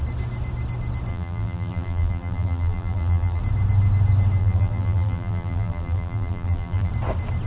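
Steady low rumble of a wood-pellet-fuelled wood-gas camp stove burning in a breeze under a pot at a full boil, swelling for a second or two about halfway through. A thin, steady high-pitched tone sits over it.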